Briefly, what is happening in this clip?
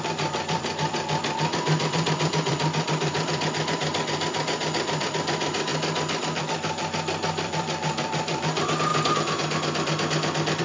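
CNY E900 computerised embroidery machine stitching a design: a fast, even patter of needle strokes over the motor's steady whine.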